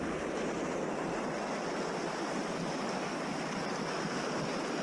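A fast, swollen creek rushing over rapids: a steady rushing of turbulent water.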